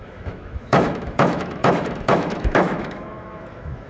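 Hammer striking a painted sheet-metal car panel five times, about two blows a second, each blow a sharp metallic bang with a short ring, denting the panel.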